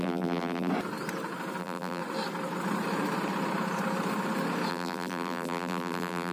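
Diesel engines of a tractor and a backhoe loader running steadily at idle; the sound changes abruptly about a second in.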